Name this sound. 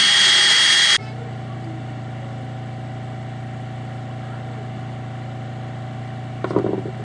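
drill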